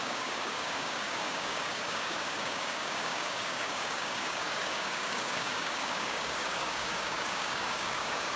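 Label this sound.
river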